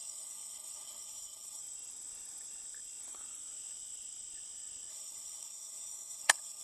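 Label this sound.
gunshot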